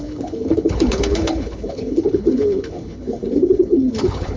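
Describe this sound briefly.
Several domestic pigeons cooing at once, their wavering low coos overlapping without a break.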